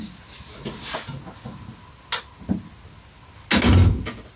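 Light clicks and knocks from someone climbing into a tractor cab, with one loud thump about four seconds in; the engine is not running.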